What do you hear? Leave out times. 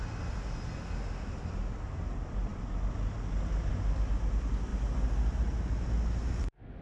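Outdoor ambience with a steady low rumble.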